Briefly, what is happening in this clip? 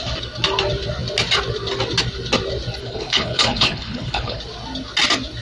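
Thick tomato sauce simmering in an aluminium wok.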